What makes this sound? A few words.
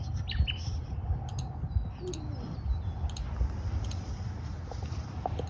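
bird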